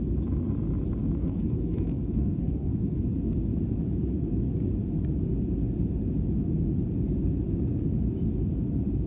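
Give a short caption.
Steady low rumble of engine and airflow noise in the passenger cabin of an Airbus A320-family airliner in flight on its descent.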